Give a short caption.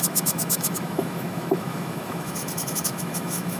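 Paintbrush bristles brushing stain onto the bare wood inside a small wooden chest, in faint, quick, scratchy strokes.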